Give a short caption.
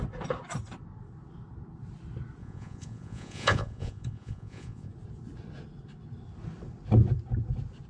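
Irregular clicks, knocks and scraping of a screwdriver and hands working on the fittings of a brass gas valve manifold at close range.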